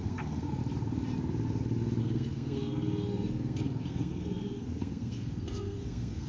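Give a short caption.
Steady street traffic rumble, with a steel spatula clicking and scraping on a flat iron griddle as fried rice is stirred.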